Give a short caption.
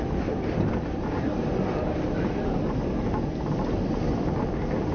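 Vintage Lisbon route 28 tram running along its street rails, heard from on board: a steady rumble of motor and wheels with frequent irregular clicks and knocks from the track.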